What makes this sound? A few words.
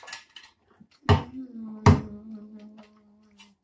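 spoon and pot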